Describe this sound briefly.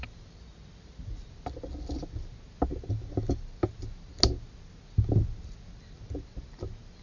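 Sandpaper rubbed by hand over an old wooden handle.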